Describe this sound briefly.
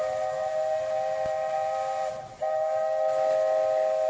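Four-inch three-chime Lonergan steam whistle on a Disney steam locomotive blowing several long blasts: a chord of three steady tones over a hiss of steam. The whistle cuts off briefly between blasts and slides up into pitch as each new blast opens.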